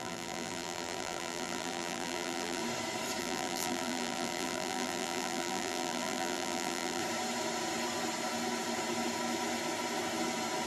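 Stainless steel electric kettle heating water: a steady rushing hiss that slowly grows louder as the water comes up to the boil.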